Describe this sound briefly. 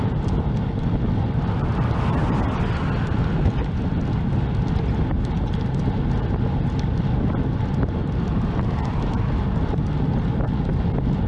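Steady wind rumble on a camera microphone while riding a bicycle along a road, with road traffic going by.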